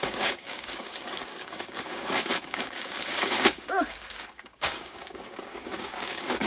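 Crumpled white paper packing stuffing crinkling and rustling as it is pulled out of a mini backpack and handled, with irregular sharp crackles throughout.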